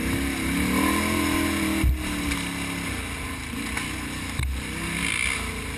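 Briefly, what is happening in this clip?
Can-Am Outlander XXC ATV engine running hard under race conditions, revving up and falling back over and over as the throttle is worked. A few sharp knocks cut through, about four in all.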